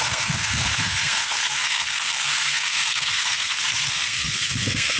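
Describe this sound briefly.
Heavy rain falling steadily, a constant hiss, with a few sharp drop strikes close by. An irregular low rumble comes and goes underneath.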